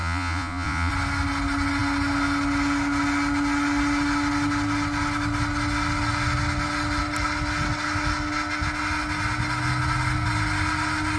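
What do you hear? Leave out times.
1940 Stearman biplane's radial engine running at idle on the ground: a steady throb with a tone that creeps slowly upward in pitch.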